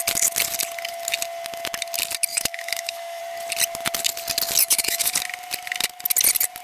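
Ratcheting wire crimpers clicking irregularly while crimp connectors are worked onto thin wires, mixed with the handling of small parts. A faint steady tone runs underneath.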